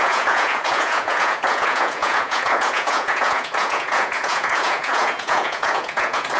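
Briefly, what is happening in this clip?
Congregation clapping hands in applause.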